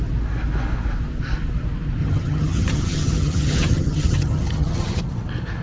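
Wind buffeting the microphone: a low, steady rumble that swells about three to four seconds in, then eases.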